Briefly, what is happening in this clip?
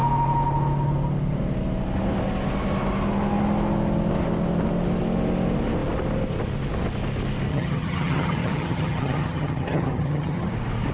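Subaru WRX STI's turbocharged 2.5-litre flat-four driven hard on track, heard inside the cabin. Its pitch climbs under acceleration and drops back at each gear change and braking zone, again and again.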